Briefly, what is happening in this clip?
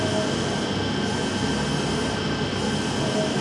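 UV flatbed printer running while its print-head carriage sweeps back and forth over leather.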